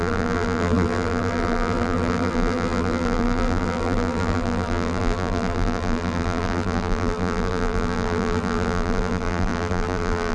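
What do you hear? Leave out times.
Honda CBR600RR's inline-four engine cruising at a steady speed, its hum holding nearly one pitch throughout, under a heavy rush of wind noise.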